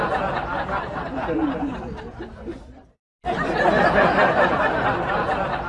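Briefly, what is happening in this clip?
Several people laughing at once.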